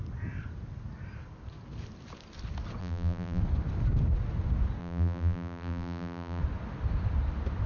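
Open-field ambience: a few short, faint bird calls in the first second or so, then a fluctuating low rumble of wind on the microphone from about three seconds in.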